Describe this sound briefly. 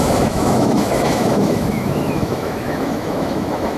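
Irish Rail 22000 class diesel multiple unit passing close by at speed without stopping.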